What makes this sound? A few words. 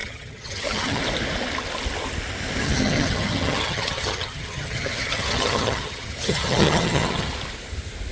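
ocean waves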